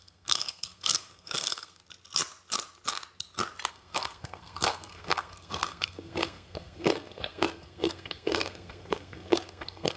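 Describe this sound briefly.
Crispy fried sweet potato chips being bitten and chewed.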